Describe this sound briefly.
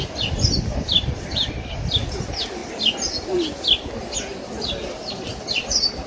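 Small birds chirping.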